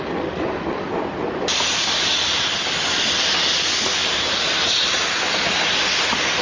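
Steam locomotive hissing loudly as it vents steam, the hiss starting suddenly about one and a half seconds in and then holding steady over the rumble of the moving train.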